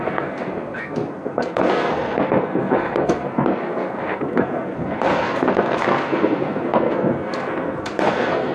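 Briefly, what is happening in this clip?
Many fireworks going off at once.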